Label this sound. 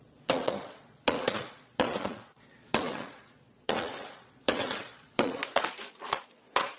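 hammer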